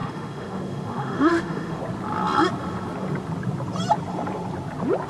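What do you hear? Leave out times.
Whales calling.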